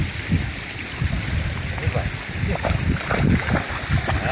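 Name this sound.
dog splashing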